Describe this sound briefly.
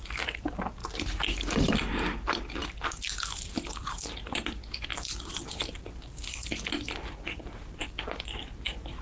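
Close-miked chewing of flaky kouign-amann pastry: frequent sharp crackles as the crisp, caramelised laminated crust breaks between the teeth.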